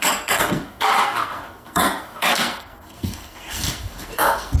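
Connect 4 Shots balls bouncing on a wood floor and against the plastic grid: a run of sharp pings, irregularly spaced, several close together.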